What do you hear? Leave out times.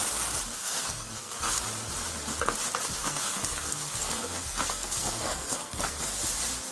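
Clear plastic wrapping crinkling and rustling as it is handled and pulled off the steamer, with small crackles and clicks throughout.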